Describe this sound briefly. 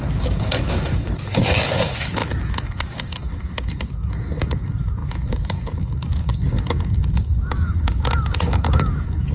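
Small fire of dry leaves, twigs and bamboo crackling in a metal fire pit.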